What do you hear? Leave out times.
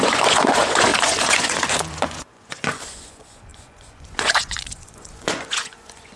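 A car tyre rolling over and crushing liquid-filled balloons and plastic soda bottles. There is a string of sharp cracks and crunches.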